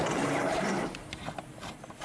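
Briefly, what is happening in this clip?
CNC plasma cutting torch cutting metal plate.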